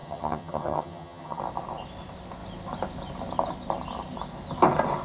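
Irregular light knocks and clicks, with one louder knock near the end, heard through a television speaker over a faint steady high tone.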